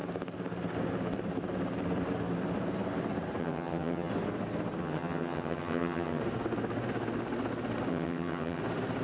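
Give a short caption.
Mi-8-type military helicopter flying overhead, its rotor and twin turboshaft engines giving a loud, steady drone.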